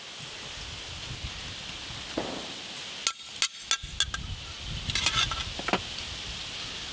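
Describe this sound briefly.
Perforated steel skimmer clinking against metal cookware as pulao rice is scooped out of a large pot.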